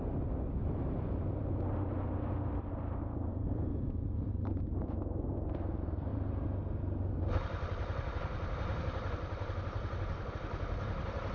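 Motor vehicle on the move: steady engine rumble with road and wind noise. About two-thirds of the way through, the sound turns harsher, with more hiss added.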